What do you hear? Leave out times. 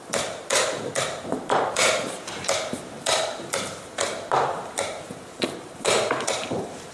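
Wooden chess pieces set down hard on a wooden board and chess clock buttons slapped, in fast alternation during blitz play.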